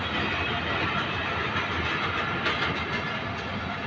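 Passenger train coaches rolling past at close range: a steady rumble and rush of steel wheels on the rails, with a few sharp clicks in the middle.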